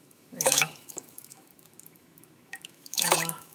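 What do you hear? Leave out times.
Chicken stock being poured into a measuring cup in three short, splashy pours.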